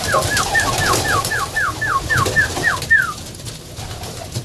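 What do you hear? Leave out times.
A flock of Budapest pigeons cooing and beating their wings in a wooden loft.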